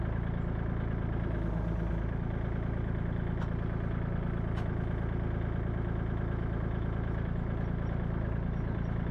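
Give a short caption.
Kubota L2501 tractor's three-cylinder diesel engine running steadily while the front loader works.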